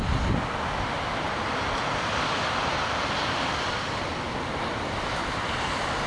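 Wind buffeting the microphone, easing about half a second in to a steady rushing hiss of wind and water, with the buffeting picking up again near the end.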